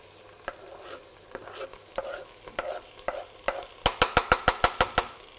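Knife scraping chopped roasted capsicums off a bamboo cutting board into a stockpot, with scattered clicks, then a quick run of about nine sharp taps as the last pieces are knocked off the board's edge. Faint sizzling from the pot underneath.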